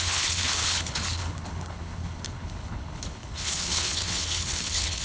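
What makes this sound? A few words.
dry leaves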